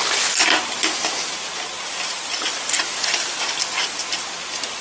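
Small metallic clicks and ticks of a wrench working a pedal on a road bike's crank arm, one sharper click about half a second in, then faint and irregular.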